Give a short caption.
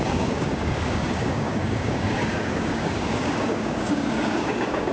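BNSF intermodal freight train's double-stack container cars and trailer flatcars rolling past close by: steel wheels running on the rails in a loud, steady noise, with wind noise on the microphone.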